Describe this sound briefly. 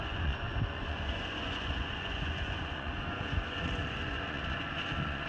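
Valtra N111 tractor's diesel engine running steadily while the Spearhead flail hedge trimmer spins and cuts the hedge, with wind buffeting the microphone.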